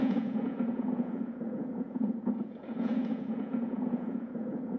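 Loud rumbling soundtrack laid over the closing titles, with a crashing swell just after the start and another about two and a half seconds in.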